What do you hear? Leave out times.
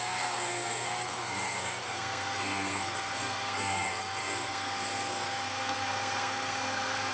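OTMT drill bit sharpener running, its wheel grinding the point of a drill bit as the collet holder is rocked back and forth, the grinding pitch wavering with each rock.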